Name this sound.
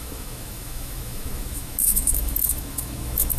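watch bezel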